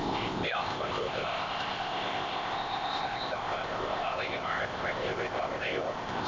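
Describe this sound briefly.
Football stadium crowd noise.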